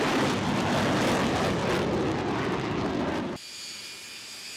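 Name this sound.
jet aircraft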